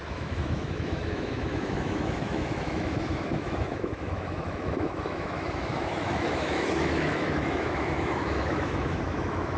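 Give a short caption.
Road traffic on a city avenue: cars passing one after another, the sound swelling and fading with each.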